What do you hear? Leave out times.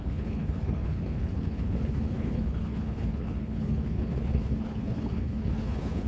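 Boat engine running steadily under way, a constant low drone with a steady hum.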